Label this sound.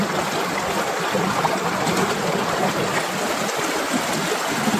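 stream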